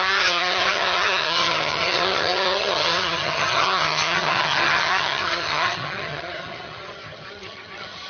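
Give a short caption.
Several 125cc two-stroke motocross bike engines racing, their pitch rising and falling over and over as the riders work the throttles.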